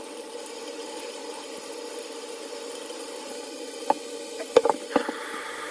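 Tap water running steadily into a sink and splashing onto a wet leather cowboy boot. A few short knocks come about four to five seconds in, after which the splashing sounds brighter.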